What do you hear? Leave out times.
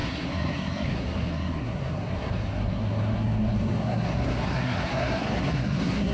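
An engine running, a steady low hum that slowly shifts in pitch and grows louder.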